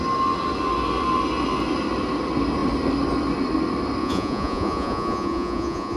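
Electric city tram running on street track at close range, with a steady high whine over the rolling noise.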